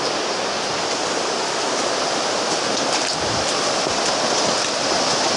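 Steady rushing of a river flowing beside the trail, with a few faint clicks about halfway through.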